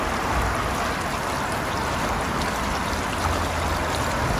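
Steady rush of water from a sewage outlet flowing into a tidal river, with a low rumble of wind on the microphone.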